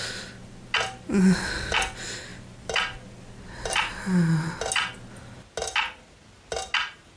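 A clock ticking about once a second in a quiet room, with a short, low voice sound falling in pitch twice between the ticks.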